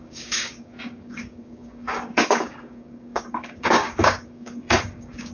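Irregular clicks and knocks of hands working plastic and metal parts in the corner of a Whirlpool Bravo top-load washer's cabinet during suspension rod replacement, with a steady low hum underneath.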